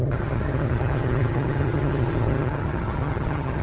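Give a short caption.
Mercedes-Benz C-Class All-Terrain's four-cylinder engine running on the road, its pitch rising and falling with gear changes, with tyre and wind noise.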